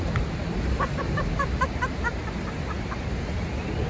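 Steady low wind and water noise on an open boat, with a quick run of short high chirps about a second in.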